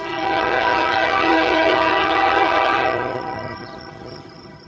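A train horn sounding one long, steady chord, held for about three seconds and then dying away.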